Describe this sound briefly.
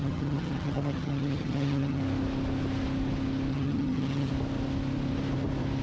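Motorboat engine running steadily under way, its note shifting pitch a few times, with the hull's wake splashing and wind buffeting the microphone.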